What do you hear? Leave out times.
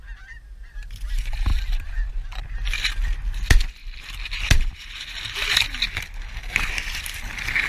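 Geese honking.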